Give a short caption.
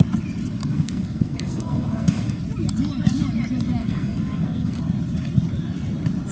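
Five-a-side football match sounds: distant players' shouts and calls over a steady low rumble, with a few sharp knocks of the ball being kicked.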